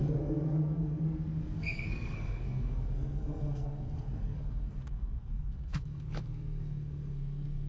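Car engine running while driving, heard from inside the cabin, its note easing off and then holding steady. A short high squeal comes about one and a half seconds in, and a couple of sharp clicks near the end.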